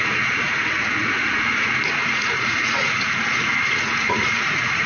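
Sliced onions sizzling steadily in hot oil in a clay handi as they start to fry, with one light knock about four seconds in.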